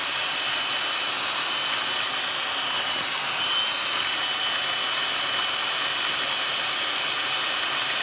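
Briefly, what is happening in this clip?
Electric hand mixer running steadily, its twin wire beaters whipping a milky cookie batter in a plastic bowl.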